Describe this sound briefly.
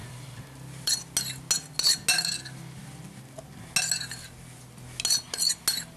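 Metal spoon clinking and scraping against a glass bowl and glass baking dish as thick batter is scooped out and spread over a whole fish.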